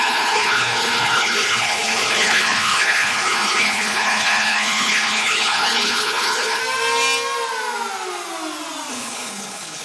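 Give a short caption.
Makita electric hand planer running as it shaves the jigsaw-cut edge of a board, its motor whine dipping slightly in pitch under load.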